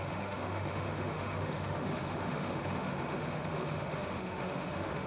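Snack food extrusion and cutting machinery running: a steady low machine hum with a constant whirring rush over it.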